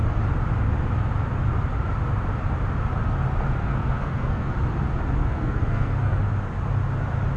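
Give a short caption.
Steady low rumble of road traffic crossing the bridge trestle close by.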